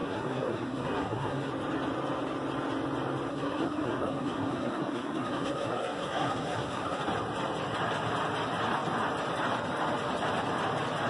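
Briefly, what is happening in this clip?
Tractor engine running with a John Deere small square baler working behind it as it picks up and bales hay: a loud, steady mechanical din.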